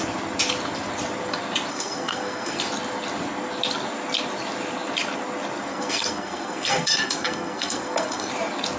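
Close-up eating sounds of someone eating rice and curry by hand: irregular wet smacking clicks of chewing and squishing of rice between the fingers, with a small cluster of clicks about six and a half seconds in, over a steady faint hum.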